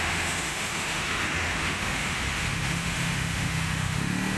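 Road traffic passing close by: a steady rush of tyres and engines, with a low engine hum running through the middle.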